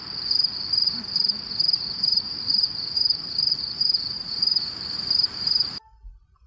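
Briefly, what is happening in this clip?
Insect chirping.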